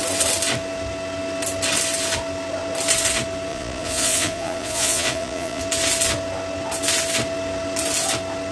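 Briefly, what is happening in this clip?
Stick welding arc of a Truper SOIN-110/130 welder burning a 1/8-inch 6013 rod on thin 14-gauge steel sheet.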